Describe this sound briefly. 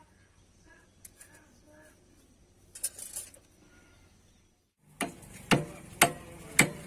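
Hammer blows on a steel bar set against the bucket pivot pin of a JCB 3DX backhoe.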